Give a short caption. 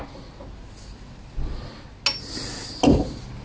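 Hammer blows and a wood chisel chopping and paring out a hinge recess in a sapele frame.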